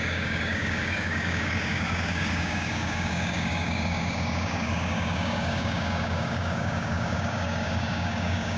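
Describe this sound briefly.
Massey Ferguson 385 tractors' diesel engines running steadily as they drag levelling blades through sand.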